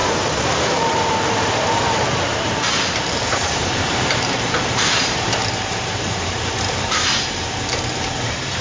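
A torch flame hissing steadily as it heats a seized front-suspension control-arm bolt to free it, with a low steady hum underneath.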